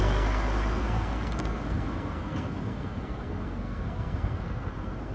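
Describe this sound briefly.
A motor vehicle passing by.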